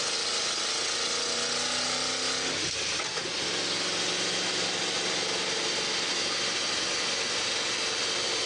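Ford Boss 302 V8 in a 1976 F100 pickup under acceleration, its pitch rising for about three seconds. About two and a half seconds in it shifts up, then runs steadily at a lower pitch, heard from inside the cab with road and wind noise.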